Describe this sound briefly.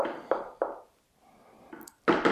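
A spoon knocking against a stainless steel pot while stirring thick potato soup. There are a few sharp knocks in small groups.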